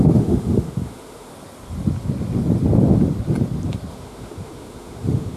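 Wind buffeting the microphone in irregular gusts, about three rumbling surges with quieter lulls between.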